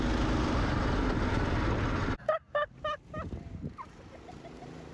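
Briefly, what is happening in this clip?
A go-kart being driven, heard from a camera mounted on the kart.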